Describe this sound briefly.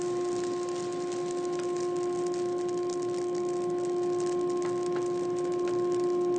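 Coffee roaster's motor and fan with a steady, even hum.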